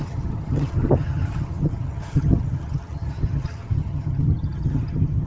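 Wind buffeting the camera microphone outdoors, an uneven low rumble, with a few soft thuds.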